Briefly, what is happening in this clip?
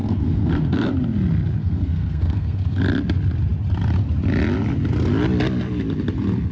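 Motorcycle engines running over a steady low rumble, revving so that the pitch rises and falls several times.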